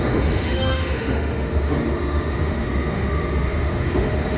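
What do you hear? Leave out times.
London Underground S7 Stock train running slowly into a terminus platform: a steady low rumble.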